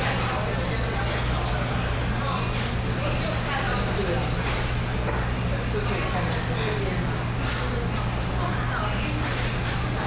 Taipei - In the restaurant
In the restaurant, Sony PCM D50 + Soundman OKM II
Taipei City, Taiwan, August 2013